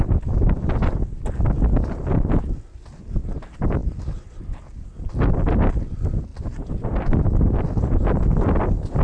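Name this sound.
footsteps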